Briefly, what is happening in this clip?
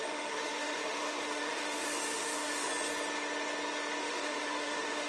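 SawStop 1.75 hp cabinet table saw running steadily at speed.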